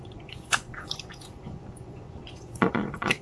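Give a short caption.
A person chewing juicy grapefruit segments close to the microphone: soft wet mouth smacks and clicks at irregular intervals.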